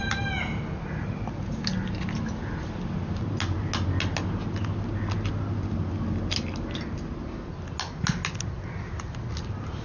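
A steel spoon tapping hen's eggs to crack their shells: sharp little clicks in small clusters, about four near the middle and three more near the end, with a brief ringing tone after the first taps at the start.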